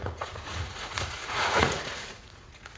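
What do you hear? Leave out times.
Unboxing: a cardboard product box being opened.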